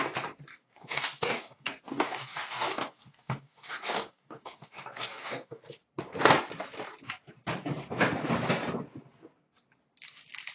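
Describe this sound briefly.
A cardboard hockey-card hobby box being torn open by hand and its packs pulled out: irregular bursts of tearing, scraping and crinkling.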